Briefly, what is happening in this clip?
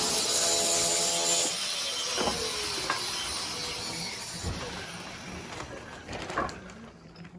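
Handheld angle grinder grinding rust off a metal bus tailgate: a loud, steady grinding whine whose pitch dips now and then as it bites.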